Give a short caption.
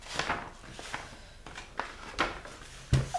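Protective paper sheet over an adhesive diamond painting canvas being lifted and folded back: a run of paper rustling and crinkling.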